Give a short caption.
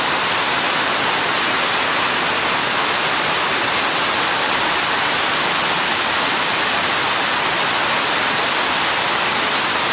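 Steady rain falling, a dense, even hiss with no separate drops standing out.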